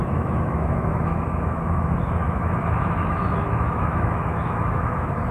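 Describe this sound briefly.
Outdoor ambience: a steady low rumble under a constant hiss.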